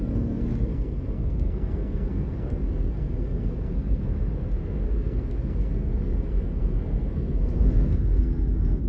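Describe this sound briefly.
Toyota Land Cruiser Troop Carrier driving on a tar road, heard from inside the cab: a steady engine and road rumble.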